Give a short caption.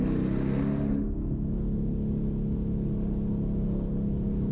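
Ford Mustang S550's 5.0 V8 engine heard from inside the cabin while driving, running steadily with its pitch sweeping up a few times as it accelerates.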